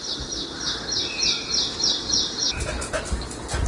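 A bird chirping in a steady rhythm, about three short high calls a second, that stop a little before three seconds in. Low thumps and clicks follow near the end.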